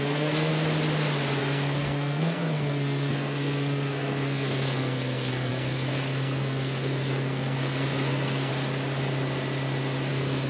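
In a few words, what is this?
outboard motor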